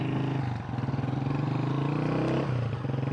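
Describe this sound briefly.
Small motorcycle engine running under way, its pitch shifting with the throttle.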